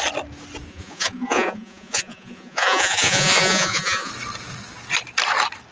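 Skateboard on pavement: a run of sharp clacks from the board and wheels hitting the ground, and a loud scraping, rolling rush a little past the middle.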